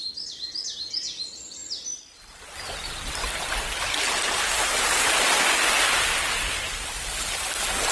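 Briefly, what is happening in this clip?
Sea water sloshing and lapping.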